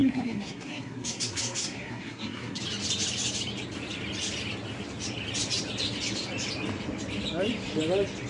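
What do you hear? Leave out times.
Birds chirping steadily, with people's voices in the background.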